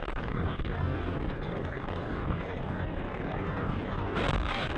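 Vehicle driving noise picked up by a dash camera: a loud, steady rumble of engine and road. About four and a half seconds in, a harsher hiss joins it.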